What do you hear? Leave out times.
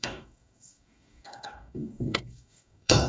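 Quick, even hammer taps on a steel pin punch set against a part of an old screw clamp held in a bench vise, metal on metal.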